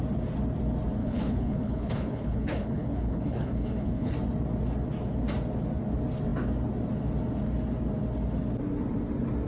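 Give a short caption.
Steady low hum and rumble of kitchen machinery.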